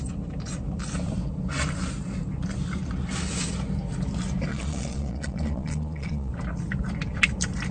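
A person biting into and chewing a burger close to the microphone, with a run of small, sharp mouth clicks in the last few seconds. A steady low hum fills the car cabin underneath.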